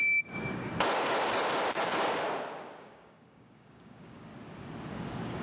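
A shot timer beeps once, and about a second later a Sig Sauer P365 XL 9mm pistol fires six quick shots in about two seconds, about a fifth of a second apart, echoing in an indoor range.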